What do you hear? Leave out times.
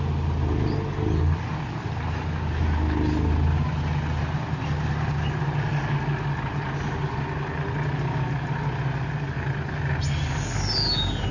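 Hino dump truck's diesel engine running as the truck drives and maneuvers, swelling briefly a couple of times.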